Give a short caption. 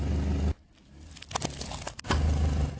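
Car tyre rolling over a heap of small coloured puffed balls and crushing them with a crackling crunch, over the steady low hum of the car's engine.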